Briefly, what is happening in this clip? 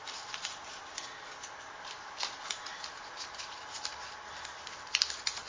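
Blue painter's tape being peeled off and crumpled by hand: an irregular run of small crackles and clicks.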